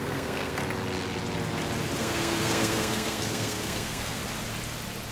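Low-flying fire-bombing plane passing overhead, its engine droning and fading away over the first three or four seconds, while its drop of fire retardant comes down through the tree canopy as a broad rushing hiss that is loudest two to three seconds in.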